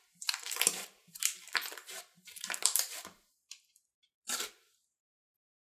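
Pink glossy slime with makeup mixed in, being squeezed and kneaded by hand: four rounds of squishing, then a faint one and a single short squish about four and a half seconds in.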